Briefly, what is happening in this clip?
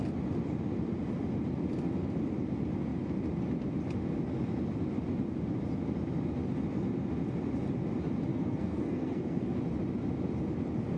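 Steady cabin roar of an Airbus A319-111 in flight: its CFM56-5B turbofan engines and the rush of air past the fuselage, heard from a window seat beside the wing.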